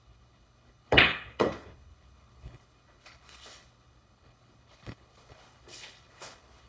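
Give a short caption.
Pool cue tip striking the cue ball with a sharp click.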